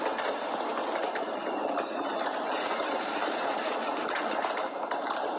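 Many firecrackers going off at once in a dense, unbroken crackle of rapid small bangs.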